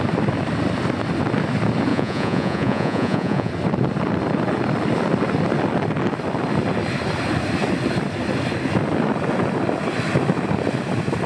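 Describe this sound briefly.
Airliner engines running on the runway: a steady, even rush of engine noise with no clear rise or fall.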